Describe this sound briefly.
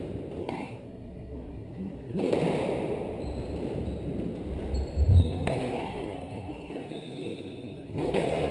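Squash rally: the ball knocking off rackets and the court walls in repeated pings and thuds, with the players' footsteps on the wooden floor.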